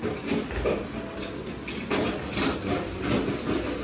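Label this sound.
handling noise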